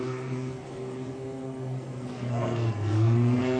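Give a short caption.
Propeller aircraft engine droning steadily, its pitch slowly rising and falling as the plane flies past and turns.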